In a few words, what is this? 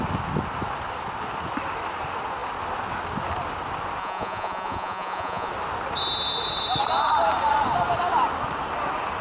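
whistle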